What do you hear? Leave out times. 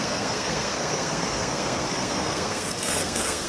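Steady rushing of a fast, rocky mountain river.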